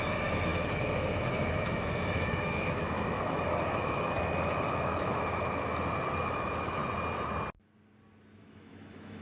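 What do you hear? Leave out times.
Case compact track loader running hard, driving a Kubota SC4072 hydraulic rotary brush cutter through tall grass and brush.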